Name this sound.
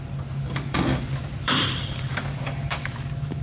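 car trunk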